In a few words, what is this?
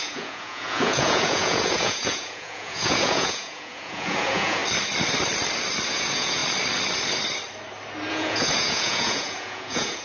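demolition hammer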